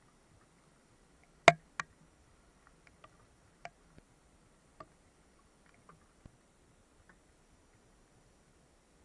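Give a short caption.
Steady hiss of rain falling in woodland, broken by a few sharp ticks.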